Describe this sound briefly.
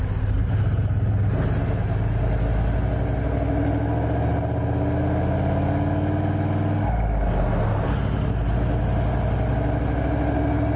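Toyota Land Cruiser 79 Series' turbo-diesel V8 breathing through a twin 3-inch stainless mandrel-bent exhaust while driving.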